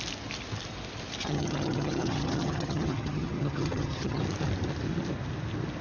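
Water from a garden hose spraying onto a wet trampoline mat: a steady splashing hiss that gets louder and heavier about one and a half seconds in.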